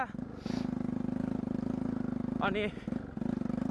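Bajaj Pulsar NS 200 single-cylinder engine running at a low, steady pace on a rough dirt track. It drops off briefly about half a second in, then picks back up.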